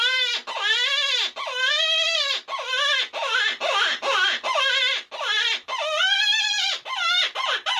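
Predator hand call blown as a rabbit distress series: a fast run of wailing notes that rise and fall in pitch, some long and some short, with a shaky quiver put into them from the diaphragm.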